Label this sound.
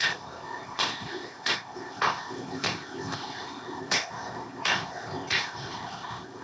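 finger snap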